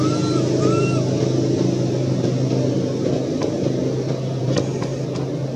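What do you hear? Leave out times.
A motor vehicle's engine running nearby, a steady low hum that slowly fades.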